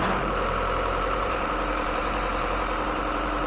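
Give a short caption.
Hitachi EX60 hydraulic excavator's diesel engine running steadily at idle.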